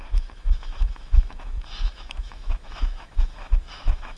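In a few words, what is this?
footsteps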